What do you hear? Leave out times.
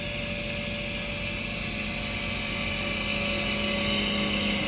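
Tractor and sprayer fill pump running steadily as liquid is pumped through a hose into the sprayer tank.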